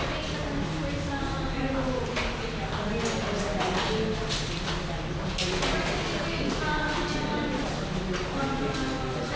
Soundscapes > Indoors
250826 093010 PH Waiting in a Filipino bank Binaural
Waiting in a Filipino bank (binaural, please use headset for 3D effects). Atmosphere while waiting in a bank of Calapan city (Oriental Mindoro, Philippines), with the counters slightly on the left. Recorded in August 2025 with a Zoom H5studio and Immersive Soundscapes EarSight Binaural microphones. Fade in/out and high pass filter at 60Hz -6dB/oct applied in Audacity. (If you want to use this sound as a mono audio file, you may have to delete one channel to avoid phase issues).
soundscape, people, Calapan-city, binaural, bank, women, office, general-noise, indoor, atmosphere, talking, chatting, men, conversation, ambience, work, Philippines, field-recording